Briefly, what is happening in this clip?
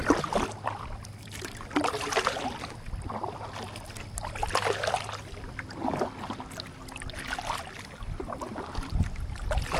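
Kayak paddle strokes in calm water.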